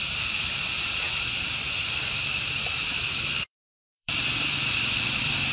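Steady outdoor background: a continuous high-pitched hiss with a low rumble beneath it. It drops out to dead silence for about half a second a little past halfway.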